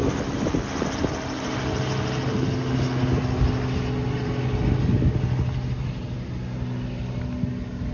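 An engine's steady drone, growing to its loudest about halfway through and then fading, with wind rumbling on the microphone.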